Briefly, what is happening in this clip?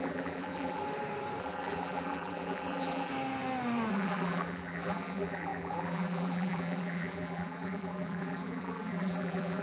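Electric motor of a Hobbyking Princess RC speedboat whining at speed, its pitch sliding down and back up as the throttle is eased and opened.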